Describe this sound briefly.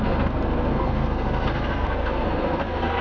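ADAC rescue helicopter approaching to land: its rotor and turbine give a steady, loud running noise.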